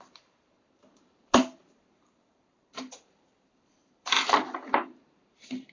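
A screwdriver clicking and scraping against a hard phone case as the case is forced onto a smartphone: scattered sharp clicks, the loudest about a second in, and a busier run of clicks and scrapes near five seconds.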